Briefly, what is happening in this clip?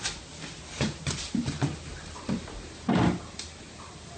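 A few scattered knocks and bumps from a small child handling a plastic wastebasket.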